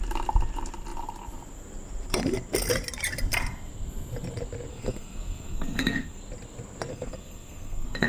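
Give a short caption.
Tea being made.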